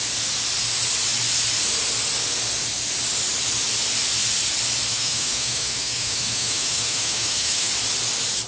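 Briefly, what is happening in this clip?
Husky compressed-air spray gun spraying white vinyl primer onto an oak cabinet door.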